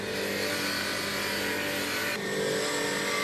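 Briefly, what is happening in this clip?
Bench grinder running, a thin steel rod held against its spinning wheel: a steady motor hum under a hissing rub of metal on the wheel.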